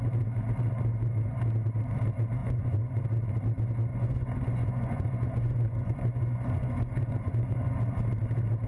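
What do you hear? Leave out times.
Steady, loud low drone and rumble from a bicycle rolling along wet pavement, picked up through a handlebar-mounted GoPro's waterproof housing.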